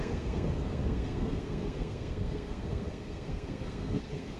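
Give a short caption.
Train running at speed, heard from on board: a steady rumble and clatter of wheels on the rails.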